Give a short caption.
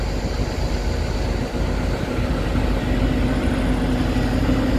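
A heavy vehicle's engine running steadily, a continuous low rumble.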